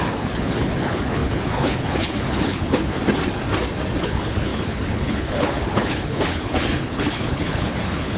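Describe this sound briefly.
Train cars rolling past close by, their wheels clacking steadily over rail joints.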